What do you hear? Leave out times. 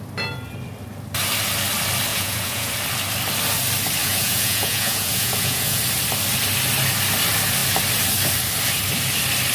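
Pointed gourd and potato pieces in spiced oil sizzling in an aluminium kadai while a wooden spatula stirs and scrapes them. The masala is being fried down until its raw smell goes.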